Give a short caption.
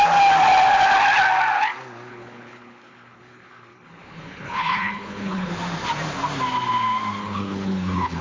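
Suzuki Swift rally car's engine revving hard through bends, its pitch climbing and dropping with throttle and gear changes, with tyres squealing.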